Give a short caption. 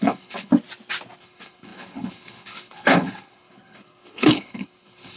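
A few short, sharp knocks and taps.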